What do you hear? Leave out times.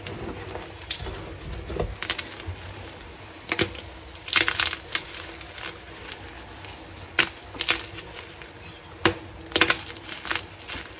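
Dyed gym chalk blocks crunched and crumbled by hand into a heap of loose chalk powder: sharp, irregular snaps as chunks break, over a steady grainy crunch of powder and fragments being squeezed and stirred.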